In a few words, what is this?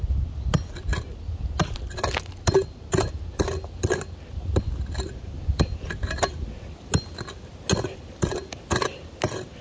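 pick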